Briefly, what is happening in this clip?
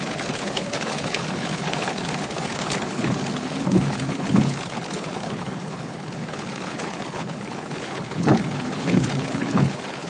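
Rain pattering on a car windshield, heard from inside the car.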